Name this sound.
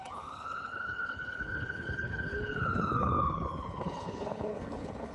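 ambulance siren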